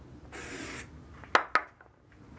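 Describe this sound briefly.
Aerosol ether can spraying in a few hissing bursts.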